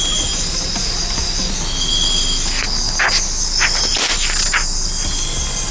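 Insects chirping steadily, with a short high note repeating about every two seconds, while a cardboard earphone box is slid open and handled, giving a few sharp clicks and taps about two and a half to four and a half seconds in. The sound cuts off abruptly near the end.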